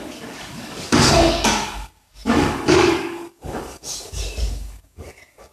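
Plastic bucket knocking and banging against a wooden floor: two loud bangs about two seconds apart, with smaller knocks after.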